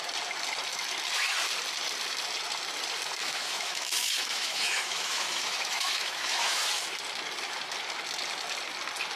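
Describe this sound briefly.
Food sizzling in a hot pan: a hiss that starts abruptly and slowly dies down, broken by a few sharp pops and spits.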